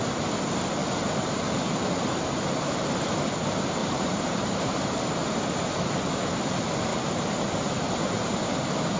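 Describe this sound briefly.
A waterfall rushing steadily, heard at close range: white water pouring over a rock ledge into a churning pool, an unbroken roar without change.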